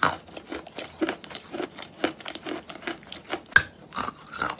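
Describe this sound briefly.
Close-miked bites and chewing of a dry, chalky white block.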